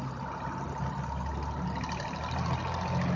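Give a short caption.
Light single-engine plane's piston engine and propeller running while the plane rolls on the runway, heard from a wing-mounted camera.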